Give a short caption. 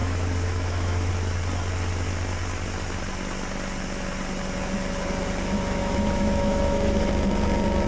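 Low droning soundtrack of held tones over a steady deep hum.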